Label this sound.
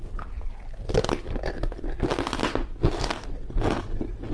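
ice chewing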